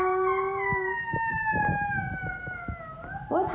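A voice singing a long, drawn-out fanfare note at the end of a "ta-da", held for about three seconds and slowly falling in pitch. A shorter sliding vocal sound follows near the end.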